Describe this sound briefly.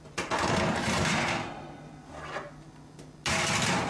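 Oven door opened and a metal sheet pan handled and slid onto the oven rack.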